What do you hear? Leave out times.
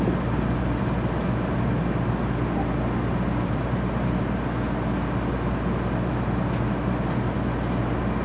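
Steady running noise inside a 700 Series 7000 (Rail Star) Shinkansen car: a low rumble and hum with a few faint clicks, as the train runs into a station to stop.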